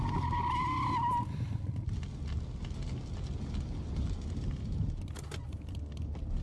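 Motorcycle tyre squealing in a skid for about a second and a half, then a lower rumble of engine and fire, with a few sharp metallic clicks near the end as a lever-action shotgun is worked.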